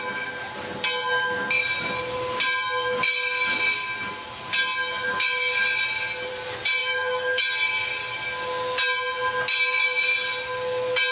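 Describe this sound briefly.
Steam locomotive at close range hissing steam.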